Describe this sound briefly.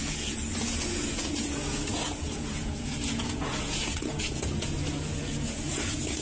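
Plastering trowel spreading and scraping a thin coat of wet cement plaster onto a lightweight AAC block wall: irregular soft scrapes and slaps, with a few sharper knocks now and then.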